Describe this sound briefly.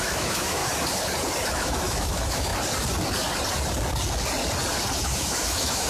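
Heavy rain pouring onto a flooded road: a steady, dense hiss of drops splashing into standing water.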